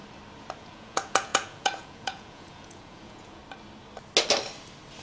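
A spoon clinking and knocking against the rim of a pan while thick rice kheer is scraped out into a bowl. There are several quick clinks, then a louder double knock near the end.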